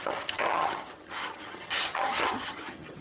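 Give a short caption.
A large sheet of self-adhesive interior film being handled and laid over a cabinet panel by gloved hands: rustling and crinkling, with scrapes and light knocks against the board.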